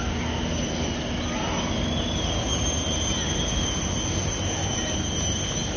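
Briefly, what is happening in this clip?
Steady outdoor ambience of a tropical wooded path: a constant high-pitched insect drone over low rumbling noise.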